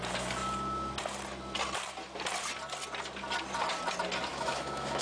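Mini excavator's diesel engine running steadily while it digs, with a thin high whine that comes and goes and scattered clanks and scrapes of the bucket working rocky soil.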